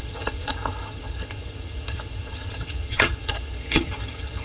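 Stack of Upper Deck baseball cards being handled and flipped through by hand: faint scattered clicks and rustles as cards slide off the stack, with a sharper card tap about three seconds in and another about a second later.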